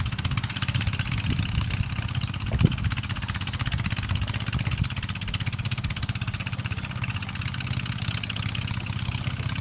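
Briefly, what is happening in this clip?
A steady low mechanical drone, like a motor running.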